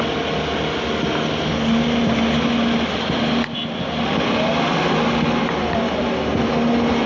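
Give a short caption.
Caterpillar hydraulic excavator running.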